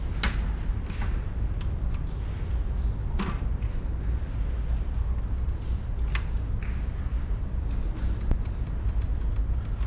Punto Franco Nord, house, Trieste, Italy - typewriter
sounds of the typewriter, covered with sea salt, rust, lying on the raw stony floor, the only object there, on the ground floor of abandoned house number 25, Trieste old harbor ambience ...